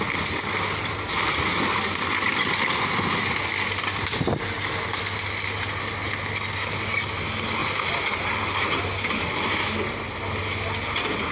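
Cat 313F hydraulic excavator demolishing a wooden house: its diesel engine runs with a steady low drone while the bucket crunches and drags through splintering boards and sheet-metal roofing, with one sharp crack about four and a half seconds in.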